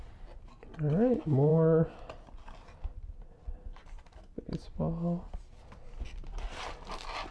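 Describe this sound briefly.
A cardboard box of baseball card packs opened and handled: cardboard flaps tearing and folding, with irregular clicks and crinkling from foil-wrapped packs.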